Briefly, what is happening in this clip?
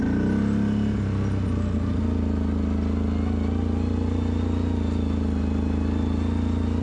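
CFMoto 1000 ATV's V-twin engine under way.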